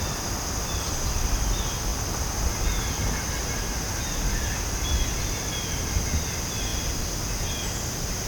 Soundscapes > Nature
AMBRurl-Summer Dirt Road bordering lake, quiet, insects, birdson QCF Washington NH Zoom H1n
Early morning in early summer on a dirt road bordering a quiet New Hampshire Lake.